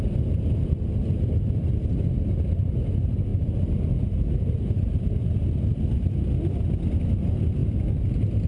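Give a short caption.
Many motorcycle engines running together at idle in a large group of bikes, a steady low drone.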